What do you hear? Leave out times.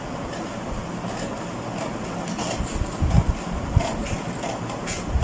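Scissors snipping through stiff brown pattern paper in a run of short cuts, with the paper rustling as it is handled.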